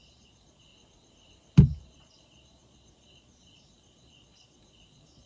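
Steady high-pitched chirring of crickets in the night forest. About one and a half seconds in there is a single sharp knock, the loudest sound here.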